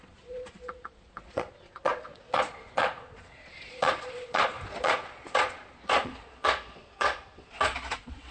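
Silver carp slapping against a plastic tub: a run of sharp knocks, about two a second, for some six seconds.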